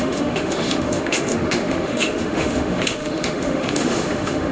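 A person chewing a mouthful of sauced grilled meat close to the microphone, with many quick wet clicks of the mouth over a steady low background hum.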